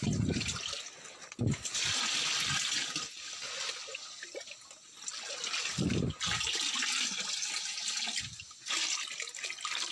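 Water pouring and splashing as a bag of vannamei shrimp fry is emptied into pond water, the rush swelling and easing several times, with a few short low thumps from handling.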